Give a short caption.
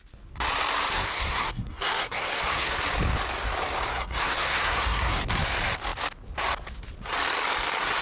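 Cordless hedge trimmer running, its reciprocating blades cutting through a cotoneaster hedge.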